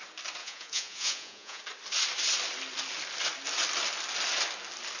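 Translucent transfer sheet being peeled off freshly applied vinyl wall lettering and gathered up: a dry rustling and crinkling with many small crackles, loudest in the middle.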